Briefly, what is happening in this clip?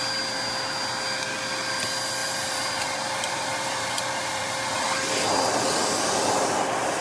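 Dyson DC33 vacuum cleaner running with its hose wand worked over stair carpet: a steady motor whine under a rushing suction noise.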